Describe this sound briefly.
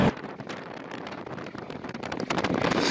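Fighter jet making a low, fast pass.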